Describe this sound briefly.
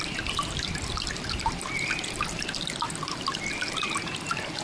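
Shallow stream trickling faintly over stones, with small birds chirping now and then.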